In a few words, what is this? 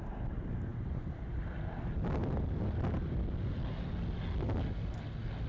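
wind noise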